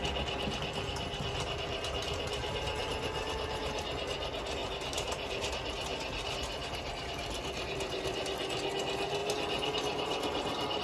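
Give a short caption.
Battery-powered toy train running around a plastic track: a steady small-motor whir with a fine rapid ticking.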